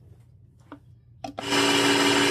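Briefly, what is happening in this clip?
Small electric food processor (mini chopper) with a few light knocks as its lid is fitted.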